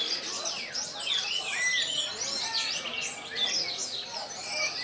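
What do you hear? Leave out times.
Several caged orange-headed thrushes singing at once in a contest session, a dense tangle of quick whistled phrases and chirps overlapping without a break.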